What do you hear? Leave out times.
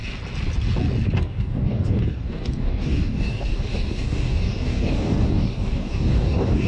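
Wind buffeting the microphone and tyres rolling and rattling over a dirt forest trail on a Santa Cruz Hightower full-suspension mountain bike.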